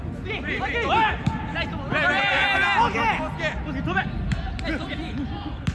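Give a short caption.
Footballers shouting and calling to each other across the pitch during play, with a few sharp thuds of the ball being kicked.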